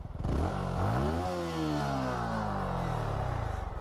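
Yamaha MT-15 V3's 155 cc single-cylinder engine revved once while standing, heard close to the exhaust. It rises from a pulsing idle in about a second, then falls back more slowly to idle near the end.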